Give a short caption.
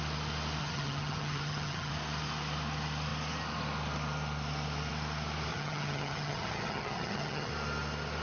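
Fendt 820 Vario tractor's six-cylinder diesel engine running steadily under load while spreading slurry with a tanker and trailing-hose boom.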